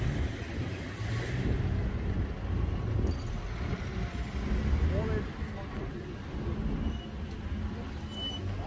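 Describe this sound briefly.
Road traffic passing on a busy street.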